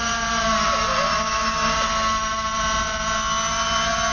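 Electric retractable landing gear of a Unique Models F4U-4 Corsair foam RC model, main gear and steerable tail wheel, whining steadily as the motors slowly drive the gear down. The pitch dips slightly about a second in.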